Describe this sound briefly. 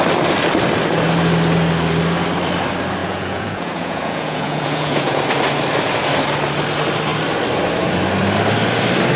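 Mercedes-Benz GLS SUV driving on a snow-covered road: the engine note rises and falls under throttle over the hiss of tyres on snow.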